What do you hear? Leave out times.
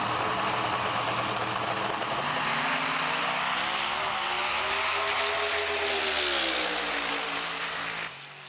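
Mustang drag race car's engine at full throttle, its pitch climbing and dropping again and again.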